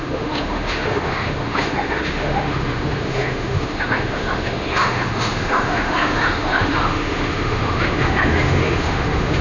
Zhongzheng Rd., Xizhi Dist. - Traditional markets
4 November, ~08:00